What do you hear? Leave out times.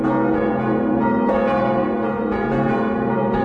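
Four church bells tuned to a Westminster chord, including a 1906 Causard bell in C♯ and an 1822 Bender bell in F♯, ringing in full swing, heard close up inside the belfry.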